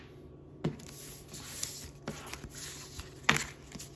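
Hands handling trading cards and empty foil pack wrappers on a hard tabletop: rustling and crinkling with a few sharp taps, the loudest about three and a half seconds in.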